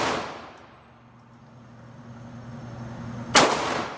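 Two handgun shots about three and a half seconds apart, one at the very start and one near the end, each echoing briefly in an indoor shooting range over a steady low hum.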